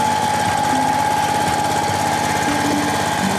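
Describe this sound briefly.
Walk-behind two-wheel tractor (power tiller) with a single-cylinder diesel engine running steadily under load, chugging with a fast knock as its rotary tiller works through paddy mud. A steady high whine runs over the engine sound.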